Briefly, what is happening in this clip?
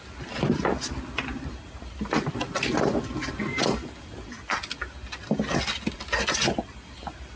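A kitten's claws scrabbling and scratching at a wooden windowsill and wall as it hangs and tries to climb up: a run of short scrapes and taps.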